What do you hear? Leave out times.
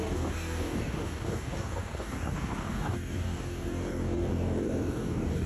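Vehicle engine running under way, with wind buffeting the microphone.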